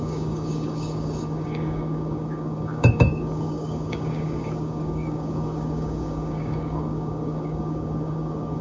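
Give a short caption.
Frothed milk poured from a stainless steel milk frother jug into a glass mason jar.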